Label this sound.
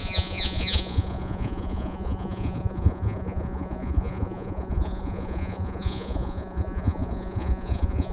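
songbird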